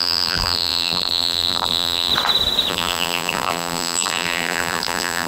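A bird calling: one long trill that falls slowly in pitch over about three and a half seconds, then a short sharp high note about four seconds in.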